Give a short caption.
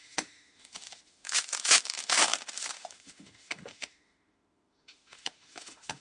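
Foil trading-card pack wrappers crinkling and tearing as packs of 2017 Prizm basketball cards are opened and the cards handled.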